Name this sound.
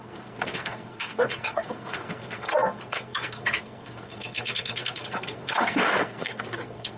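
ratchet wrench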